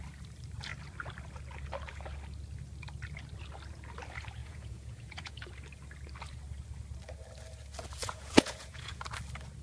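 Canoe being paddled through still swamp water: small splashes, drips and trickles from the paddle over a low steady rumble, with one sharp knock about eight seconds in.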